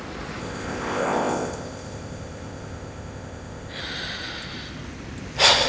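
Low steady rumble of a car's cabin, with a soft breath about a second in and a man's short, sharp sigh near the end.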